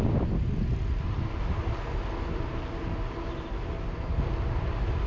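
Wind buffeting the microphone of a camera on a moving mountain bike, a steady low rumble, with faint tyre and drivetrain hum underneath.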